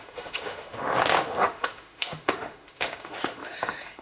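A package being opened by hand: a longer tearing, rustling sound about a second in, then several short crinkles and clicks as the packaging is handled.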